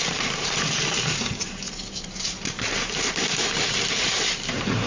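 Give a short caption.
Chalk crumbling and cracking as it is crushed.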